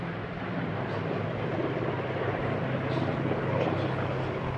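Propeller engines of Curtiss piston-engined warbird fighters in display flight, a steady drone that dips slightly in level at first and then holds.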